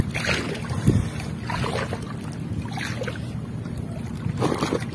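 Water splashing and sloshing in irregular bursts as a fishing net is hauled in by hand through shallow water, with a cluster of splashes near the end.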